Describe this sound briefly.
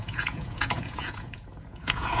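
Wooden spoon stirring thick chickpea gravy in an enamelled pot: irregular wet squelching, with light knocks of the spoon against the pot.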